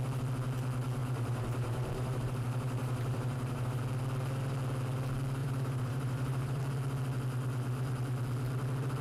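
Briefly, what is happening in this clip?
Yuneec Q500 quadcopter's motors and propellers running in flight, a loud steady hum picked up close by the onboard camera.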